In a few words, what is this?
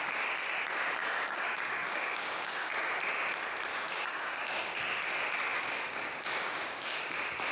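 applause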